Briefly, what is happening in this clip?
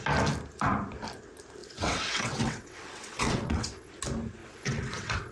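A chef's knife slicing raw chicken breast on a wooden cutting board, the blade knocking sharply on the board at irregular intervals between shorter scraping cuts.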